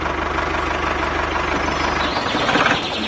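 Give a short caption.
A tractor's diesel-type engine runs steadily with a low hum.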